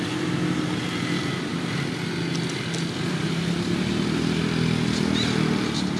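Steady low hum of an engine running at an even speed.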